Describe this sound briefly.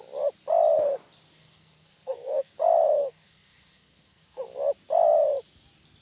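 Spotted dove cooing.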